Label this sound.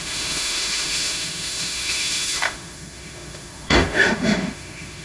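pouring water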